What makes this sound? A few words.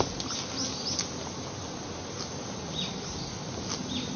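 insects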